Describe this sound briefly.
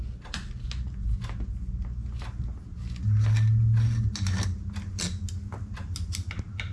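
Light metallic clicks and scrapes of a T-handle screwdriver working the small float-bowl screws out of a Yamaha RZ350 carburetor, tool against alloy.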